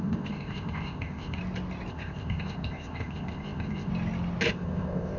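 A metal spoon stirs beaten egg in a ceramic bowl, with light scraping and clinking against the bowl and one sharp clink about four seconds in, over a steady low hum.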